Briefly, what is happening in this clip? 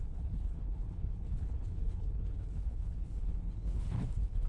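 A steady low rumble.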